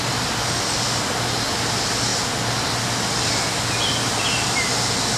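Steady outdoor background noise with a constant low hum, and a few faint high bird chirps about two-thirds of the way through.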